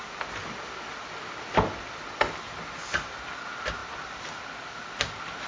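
Dough being worked by hand in a bowl: irregular knocks and taps, about one a second, the loudest about a third of the way in, over a steady high hum in the background.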